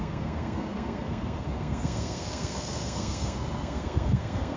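A departing CrossCountry HST's coaches rolling slowly out of the platform, with a steady low rumble. About one and a half seconds in, a high hiss lasts for about a second and a half, and a short thump follows near the end.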